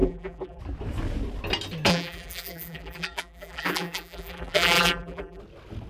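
Anchor chain clinking and rattling as the anchor is hauled out of a boat's bow anchor locker, then a loud splash as the anchor is thrown into the water about five seconds in.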